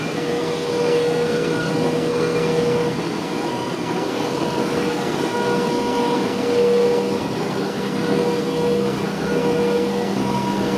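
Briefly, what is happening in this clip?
Loud, steady machinery hum in a ship's engine room, with several steady tones that swell and fade a little over a constant rushing noise.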